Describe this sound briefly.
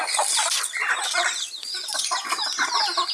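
A flock of chickens clucking and calling as they forage, many birds overlapping throughout.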